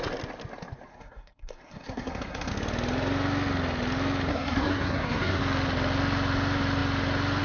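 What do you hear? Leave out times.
Kohler 7000 series V-twin mower engine running.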